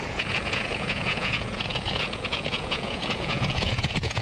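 A toy LEGO train's motor whirring as it runs along plastic track, with steady clicking and rattling from the wheels passing over the rail joints.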